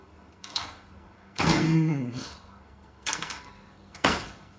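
Washed dishes being put away in a kitchen: several sharp knocks and clatters of crockery and cupboard doors, with a short, louder sound falling in pitch about two seconds in.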